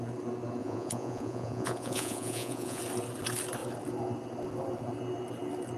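Kitchen range hood fan running with a steady hum. There is a sharp click about a second in.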